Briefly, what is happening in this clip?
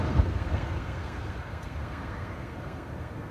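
Aerial firework shells bursting.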